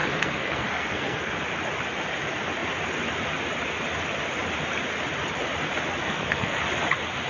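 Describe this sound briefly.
Water rushing steadily over a small waterfall and rocky stream cascades into a pool, a continuous splashing hiss that swells and eases a little.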